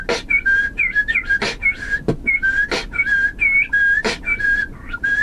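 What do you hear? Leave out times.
Beatboxer's bird whistle.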